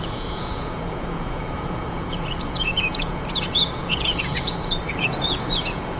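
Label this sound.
songbird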